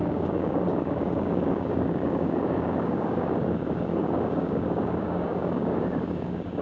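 Steady rushing noise of wind on the microphone mixed with the running electric motor and propeller of a small RC aircraft, easing off slightly near the end.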